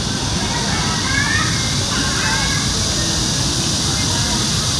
대한민국 서울특별시 서초구 양재2동 236 양재시민의숲 - Yangjae Citizens Forest, Children Playing, Cicada
Yangjae Citizens' Forest, Summer weekend. childrens playing traditional games, cicada
양재시민의숲, 여름 주말. 무궁화꽃이 피었습니다, 매미